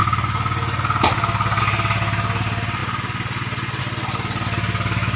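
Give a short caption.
Milk squirting by hand from a cow's teats into a small steel pot, a hissing spray, over a steady low engine-like hum, with a few sharp clicks.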